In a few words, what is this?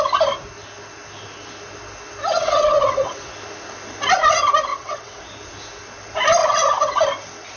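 turkey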